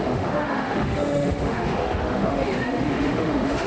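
Voices of people talking and calling out over steady background noise.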